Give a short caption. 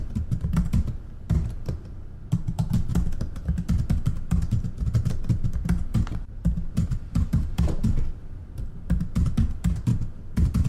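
Typing on a computer keyboard: rapid runs of key clicks broken by short pauses.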